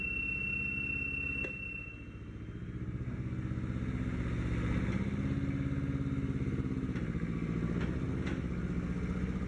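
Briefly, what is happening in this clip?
Hokuto 220HD mini excavator's engine running under hydraulic load as the boom, arm and swing are worked.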